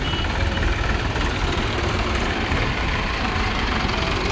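Diesel engines of several farm tractors running steadily at low speed as they move past in a slow column.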